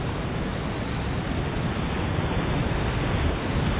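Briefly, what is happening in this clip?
Loud, steady rush of whitewater rapids close around a kayak.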